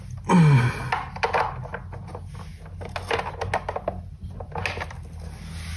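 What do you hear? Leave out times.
Handling noise from a Bose SoundTouch 20 speaker's parts being fitted back together: scattered light clicks, knocks and scrapes of plastic and metal over a faint low hum.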